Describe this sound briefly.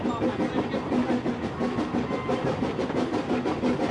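Narrow-gauge steam locomotive on the move, heard from its footplate: a steady rhythm of exhaust beats and wheels clicking over rail joints, growing louder through the run.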